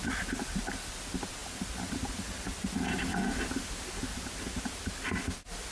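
Short, low moose grunts, one about two and a half seconds in and another near the end, over faint rustling and crackling in the brush.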